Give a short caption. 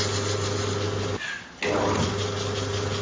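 Schaublin 102 metal lathe running steadily with a four-jaw chuck spinning, its motor and drive giving a constant hum.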